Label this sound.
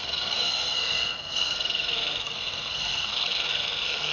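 wood lathe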